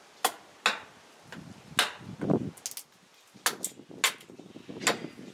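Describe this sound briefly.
Gränsfors Bruks mini hatchet chopping into a small wooden billet held upright on a chopping block, roughing out a spoon blank: about fifteen short, sharp chops at an uneven pace.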